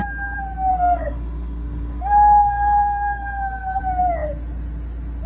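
Small dog howling with its head raised: two long, steady howls that each fall in pitch at the end, and a third beginning near the end.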